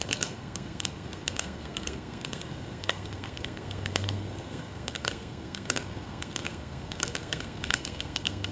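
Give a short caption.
Long fingernails tapping on a plastic keratin-product bottle: a quiet run of light, irregular clicks.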